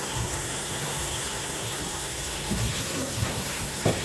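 Kitchen faucet running steadily into a sink, water pouring into a small dish until it overfills, a constant even splashing hiss.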